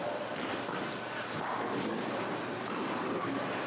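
Bowling alley din: a steady rumble of balls rolling down the lanes, broken by several sharp clatters of pins and pinsetter machinery.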